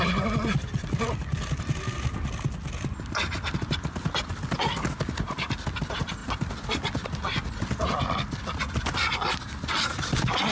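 Quick, rapid patter of football boots striking artificial turf during fast footwork and agility-ladder drills, with a louder thump near the end.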